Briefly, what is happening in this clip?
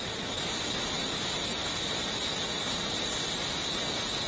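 Rainforest insect chorus.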